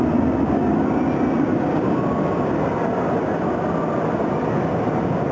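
Wooden roller coaster train rumbling steadily along its wooden track.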